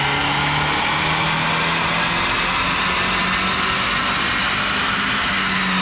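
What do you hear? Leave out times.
Turbocharged Ecotec four-cylinder in a Pontiac Solstice running on a chassis dyno.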